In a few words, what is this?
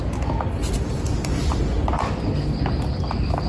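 food handling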